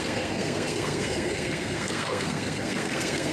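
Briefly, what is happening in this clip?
Small waves lapping against a concrete seawall, a steady wash of water, with a few faint clicks.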